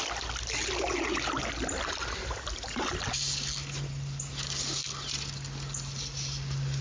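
Water splashing and trickling off a kayak paddle, with a few light clicks about two and a half seconds in; a steady low hum comes in shortly after and holds to the end.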